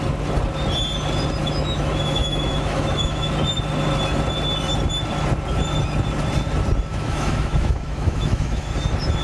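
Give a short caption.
Crawler tractor's diesel engine running steadily under load as it pulls a mole plough through the ground, with a high metallic squeal coming and going over it.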